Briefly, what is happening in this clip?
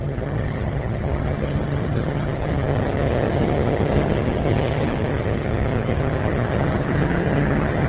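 Sea waves breaking and washing over a rocky shoreline.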